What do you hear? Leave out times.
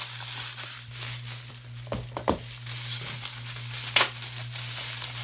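Clear plastic wrapping crinkling and crackling as it is handled and unwrapped, with a few sharper crackles scattered through, over a steady low hum.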